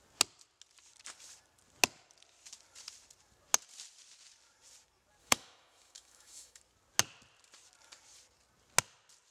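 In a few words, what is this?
axe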